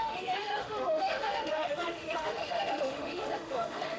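Several people talking over one another: background chatter of voices with no clear words.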